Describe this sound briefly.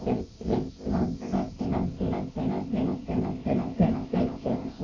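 Double Fairlie steam locomotive No. 12 David Lloyd George of the Ffestiniog Railway starting its train: steam hisses around the cylinders, with a few slow exhaust beats.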